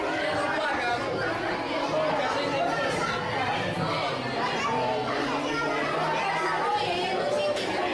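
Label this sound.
children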